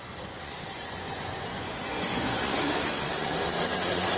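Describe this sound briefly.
Alexandria tram pulling away along the platform. Scattered clanks and a thin squeal from the wheels come first.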